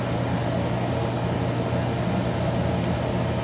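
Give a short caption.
A steady low mechanical hum from a running motor or fan, with a couple of faint ticks.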